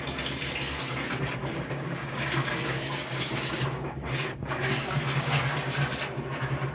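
Water running from a tap into a bathroom sink, with a steady rush that stops shortly before the end. Right after it stops, a cat begins a meow.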